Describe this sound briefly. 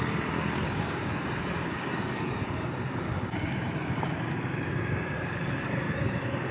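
Road traffic heard from a moving vehicle.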